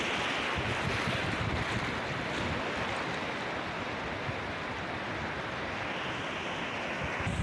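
Sea surf washing in over a shallow beach: a steady, even hiss of small breaking waves. Near the end, wind buffeting the microphone adds a low, gusty rumble.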